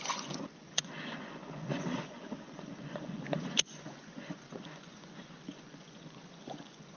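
A small smallmouth bass splashing into the river as it comes off the line. Then two sharp clicks, about a second in and near four seconds, as a baitcasting reel is handled, over quiet water and boat noise.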